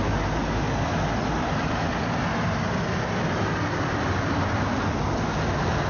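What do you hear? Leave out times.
Diesel engines of articulated lorries running at low speed as they pull slowly past close by.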